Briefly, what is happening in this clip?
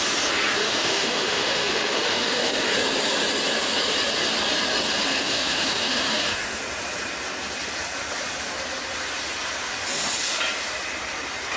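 LNER Peppercorn A1 steam locomotive 60163 Tornado arriving slowly with its train: a run of clicks from the wheels on the rails grows louder as it approaches.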